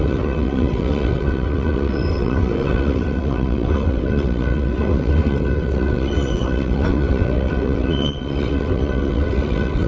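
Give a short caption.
Freight train's hopper cars rolling steadily past at close range: a continuous low rumble and clatter of wheels on the rails, with a steady high ringing tone running over it.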